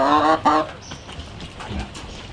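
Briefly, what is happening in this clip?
Domestic poultry calling from the yard.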